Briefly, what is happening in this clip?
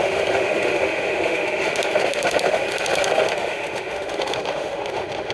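Mountain bike being ridden on a trail: a steady whirring with scattered rattles and sharp clicks from the bike.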